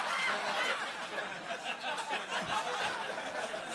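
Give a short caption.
Audience laughing at a punchline.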